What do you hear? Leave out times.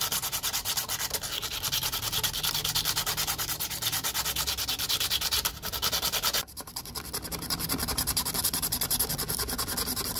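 Sandpaper rubbed by hand in quick back-and-forth strokes over a small knife's handle and steel blade, wet-sanding with black wet/dry abrasive paper.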